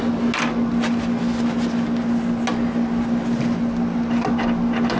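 A few sharp metallic clicks and taps as a dead center is fitted and handled in the Morse tapers of a South Bend 9-inch metal lathe, the first one loudest about half a second in. A steady low hum runs underneath.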